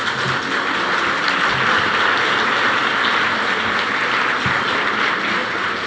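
Audience applauding, a steady patter of many hands clapping that starts abruptly as the speaker finishes.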